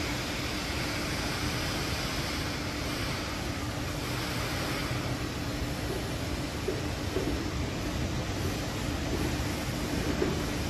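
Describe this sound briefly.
Chicken-processing conveyor machine running.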